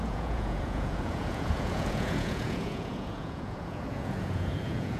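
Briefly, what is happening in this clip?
A convoy of cars, vans and motorcycles driving past on a highway: a steady engine and tyre noise that swells as each vehicle goes by.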